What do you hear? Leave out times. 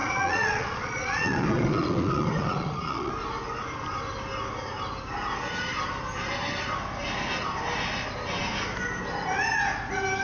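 Exhibit soundscape playing bird calls.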